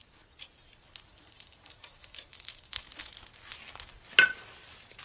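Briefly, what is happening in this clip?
Hand hammer striking a glowing-hot billet of 5160 spring steel and 1095 high-carbon steel on an anvil, forge-welding the layers together. A few light clinks come first.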